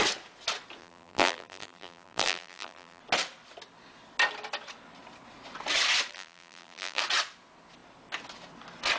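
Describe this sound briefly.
Painted canvases on wooden stretcher frames being smashed and broken apart.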